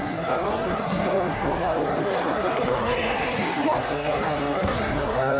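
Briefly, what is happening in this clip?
Basketball game in a gym: the ball bouncing on the hardwood floor and sneakers squeaking as players run, over steady indistinct chatter of spectators' voices echoing in the hall.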